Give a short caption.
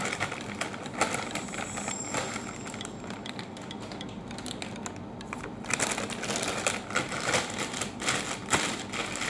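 Plastic bag of flour tortillas crinkling and rustling in gloved hands as it is opened and the tortillas are pulled out: a dense run of crackles with louder bursts now and then.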